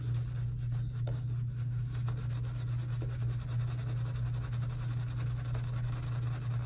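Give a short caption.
Semogue 2000 boar-bristle shaving brush scrubbing lather into a few days' stubble on the cheeks and chin, a continuous soft bristly rubbing over a steady low hum.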